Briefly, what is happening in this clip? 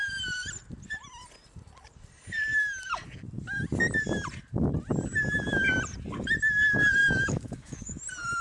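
A ten-week-old Jagdterrier puppy whining and yelping over and over in high, falling cries as it paws and bites at a wire cage trap, with bouts of scuffling and rattling between the cries.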